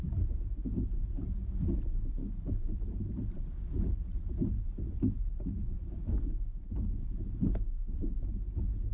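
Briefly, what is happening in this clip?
Lake water slapping and splashing against the hull of a kayak on choppy water, with many short slaps over a steady low rumble of wind on the microphone.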